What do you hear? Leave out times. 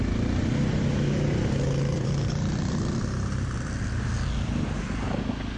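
Suzuki KingQuad 700 ATV's single-cylinder four-stroke engine running under way on a muddy trail, its note rising and falling with the throttle, with other quads' engines around it.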